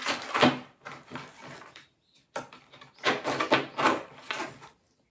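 Rustling, rubbing handling sounds in two spells, one about a second long at the start and a longer one from about the middle: someone reaching down and rummaging to swap a whiteboard marker.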